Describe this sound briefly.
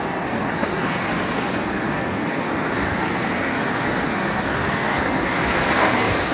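Black Sea surf breaking and washing up the sand in a continuous rush, with a few louder surges as waves break.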